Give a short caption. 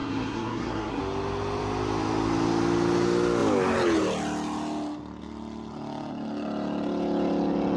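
Cars accelerating hard at full throttle in a roll race.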